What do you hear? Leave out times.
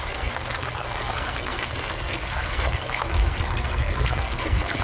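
Water trickling steadily at a koi pond.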